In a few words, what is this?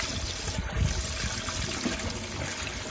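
liquid pouring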